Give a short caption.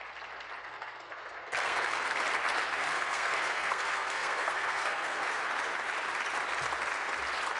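A chamber full of legislators applauding.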